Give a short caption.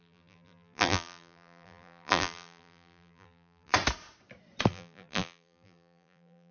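Porter-Cable pneumatic nail gun firing about a dozen times, driving nails through cross pieces into wooden boards.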